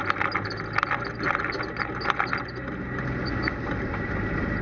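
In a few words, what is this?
UTV engine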